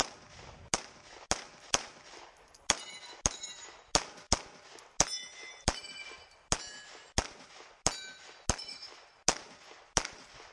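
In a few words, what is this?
pistol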